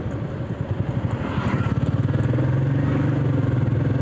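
Royal Enfield motorcycle engine running under way with a steady, pulsing low beat, with road and wind hiss above it.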